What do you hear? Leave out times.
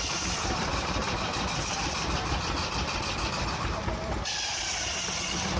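Old John Deere two-cylinder tractor engine running steadily as the tractor drives past pulling a loaded wagon.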